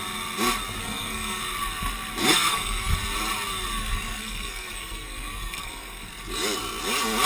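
Dirt bike engine running as the bike is ridden, revving up and easing off several times: about half a second in, around two and a half seconds in, and twice near the end.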